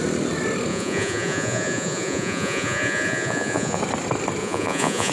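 Bicycle rolling along a paved road: steady tyre and wind noise. About two-thirds of the way in, a quick run of light ticks and clicks begins.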